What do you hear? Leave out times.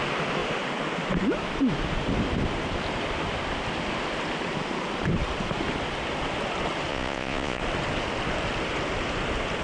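A rocky creek rushing over stones and small cascades in a steady, even rush.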